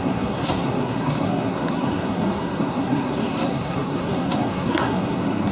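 Small scattered clicks and rustles of fingers handling wires and plastic connectors in a moped's headlight housing, the sharpest click near the end, over a steady room hum.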